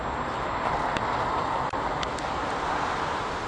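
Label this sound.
traffic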